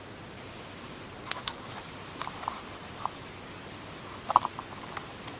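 A cardstock pop-up book handled and its page turned: a few short, light clicks and taps of card against card as the page flips over and the pop-up opens, with the loudest cluster about four and a half seconds in, over a steady faint hiss.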